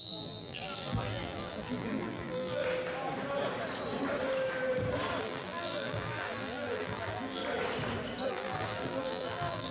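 Basketball game in a school gym: a short, loud high whistle blast near the start, then a basketball bouncing on the hardwood floor, with voices echoing in the hall throughout.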